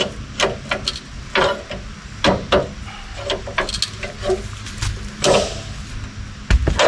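Irregular knocks, clicks and rubbing of metal against wood as a log is clamped and set against the stops on a portable sawmill. A sharp knock comes about five and a half seconds in, and a quick cluster of knocks about a second later.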